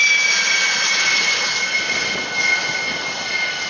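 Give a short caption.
Dassault Rafale's twin M88 turbofan engines whining as the jet rolls past on the runway: a high whine with overtones that falls steadily in pitch as it passes and moves away, loudest early and slowly fading.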